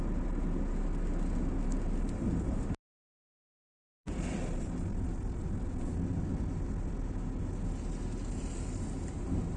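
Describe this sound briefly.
A moving car's engine and road noise, a steady low rumble.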